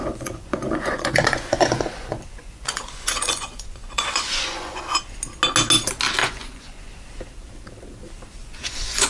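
Scattered metal clinks and knocks from handling a euro profile lock cylinder: it is loosened out of a bench vise, then set down and moved about on an aluminium tray.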